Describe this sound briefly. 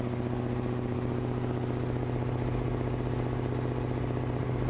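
A lorry's V8 diesel engine drones steadily at motorway speed.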